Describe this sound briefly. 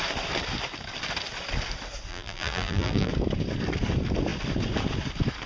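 Footsteps crunching on hard-packed snow in boots fitted with Kahtoola MICROspikes, with a plastic pulk sled scraping along behind on its tow poles.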